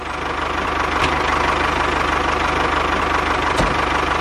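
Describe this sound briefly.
An engine running steadily.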